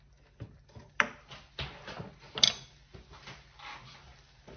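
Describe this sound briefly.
Kitchen clatter: a series of irregular knocks and clinks of utensils and cookware.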